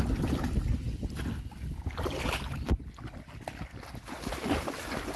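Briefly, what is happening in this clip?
Feet splashing and wading through shallow water in a flooded rice paddy, with wind on the microphone.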